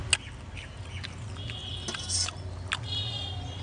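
Eating by hand from steel plates: scattered sharp clicks of fingers and food against the steel, over a steady low hum. A brief high whistling tone sounds twice, about two and three seconds in.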